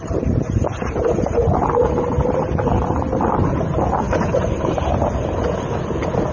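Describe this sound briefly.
Steady high trilling of insects, under wind buffeting the microphone and the uneven rumble of a Onewheel rolling over a sandy trail.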